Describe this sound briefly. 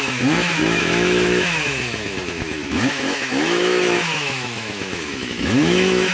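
Two-stroke chainsaw being pull-started: about a dozen quick rips of the starter cord, each with a brief cough from the engine.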